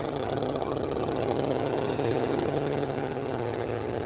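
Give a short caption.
Small dirtbike engines running.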